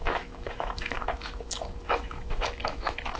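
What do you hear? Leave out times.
Close-miked eating: chewing and biting kielbasa sausage and noodles, with many small wet mouth clicks.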